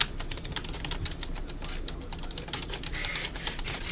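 Typing on a computer keyboard: a run of quick, irregular key clicks.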